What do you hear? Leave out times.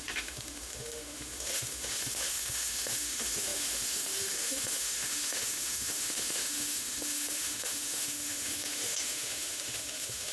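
Masala paste frying in oil in a wide metal kadai, sizzling steadily. A metal spatula stirs and scrapes it against the pan with scattered clicks and scrapes.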